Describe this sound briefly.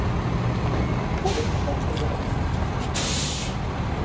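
City street traffic, a continuous low rumble. Short hisses of a heavy vehicle's air brake cut through it.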